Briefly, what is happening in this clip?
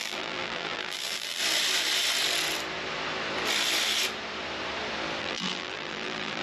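Cordless electric ratchet running in three bursts.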